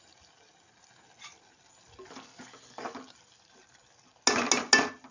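A spoon stirring thick okra curry in an aluminium pot. Soft scrapes and knocks come about two seconds in, then a quick run of loud clanks against the pot about four and a half seconds in, and one more near the end.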